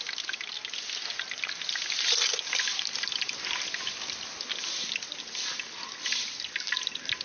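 Fish frying in hot oil: a steady sizzling hiss full of small pops and crackles, with a louder burst of crackling about two seconds in.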